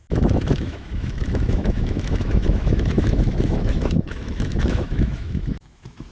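Mountain bike ridden fast down a dirt forest trail, heard up close from the rider's mount: wind buffeting the microphone, with a dense rattle of clicks and knocks from the tyres and bike over the ground. It starts abruptly just after the start and stops abruptly near the end.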